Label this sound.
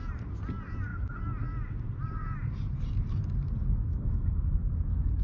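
bird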